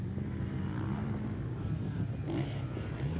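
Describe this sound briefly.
Motocross bike engines running hard on the track, revving up and down as riders pass and take a jump.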